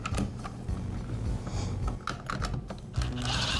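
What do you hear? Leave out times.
Plastic motor cover of a string trimmer being fitted and screwed down by hand: scattered light clicks and knocks of plastic and screwdriver.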